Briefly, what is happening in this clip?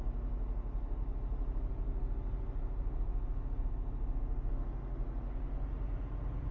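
Semi-truck diesel engine running steadily with a deep low rumble, heard from inside the cab.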